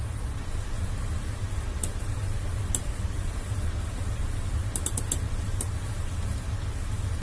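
Scattered clicks at a computer, single ones now and then and a quick run of four a little past four and a half seconds in, over a steady low hum.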